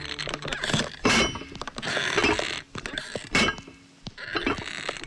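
Irregular metallic clinking and clattering, broken by several sharp knocks.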